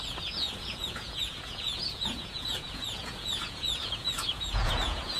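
A large flock of day-old chicks peeping without pause, a dense chorus of short, high, falling peeps. A brief dull bump near the end.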